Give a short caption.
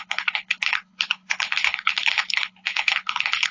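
Fast, continuous typing on a Mammoth75 75% custom mechanical keyboard built with a polycarbonate plate, PCB and case foam, SP-Star Soda switches and MODO Lite keycaps.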